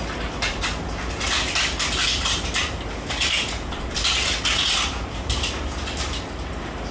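Water splashing and sloshing in a church baptistery tank as a person steps down into it, in irregular bursts with scattered knocks.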